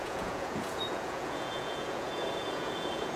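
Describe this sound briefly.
Steady hiss of blowing air.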